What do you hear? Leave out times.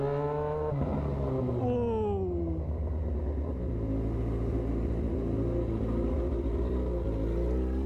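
Kawasaki Z1000's inline-four engine under hard acceleration in a pickup test. It revs up through the gears.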